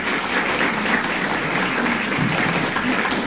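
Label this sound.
audience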